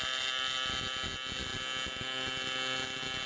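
TIG welding arc on aluminum, AC current, buzzing steadily as the filler rod is fed in, then cutting off shortly before the end as the arc is released.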